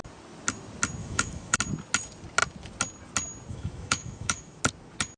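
A hammer tapping a nail into a wooden pole, in light, quick, even taps about three a second. Each tap carries a brief high metallic ring.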